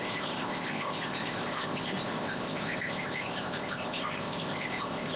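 Budgerigars (parakeets) chirping softly: many short, scattered chirps, a few a second, over a steady low hum.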